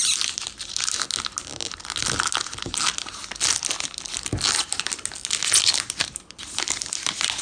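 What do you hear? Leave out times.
Foil-lined Magic: The Gathering booster pack wrapper being torn open and crinkled by hand, in irregular bunches of sharp crackling.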